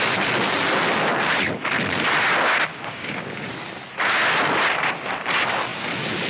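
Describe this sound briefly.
Wind rushing over a helmet-mounted camera's microphone while skiing downhill at speed. It is loud and gusty, cutting out abruptly and coming back many times.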